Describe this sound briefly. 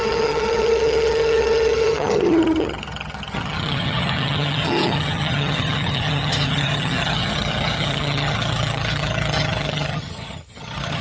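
Small clicks and taps of plastic parts as the cultivator attachment is fitted to a toy tractor.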